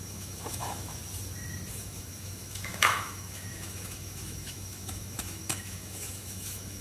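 A plastic doll tiara headband being picked up and handled: a brief plastic rustle and clatter about three seconds in, then a few light taps, over a faint steady hum.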